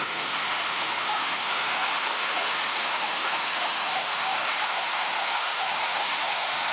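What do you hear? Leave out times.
Hypertherm Powermax 1250 plasma torch cutting 1-inch steel plate at 80 amps: a loud, steady hiss with a crackling rumble.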